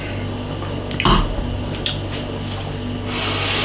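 A man's quiet mouth sounds while tasting a sip of beer: a few small lip and tongue clicks over a low steady room hum, a single thump about a second in, and a breath near the end.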